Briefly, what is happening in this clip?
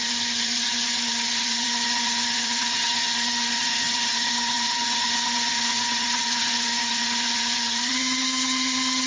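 Himaxx 96 mm electric ducted fan running at high power: a loud rush of air with a steady whine.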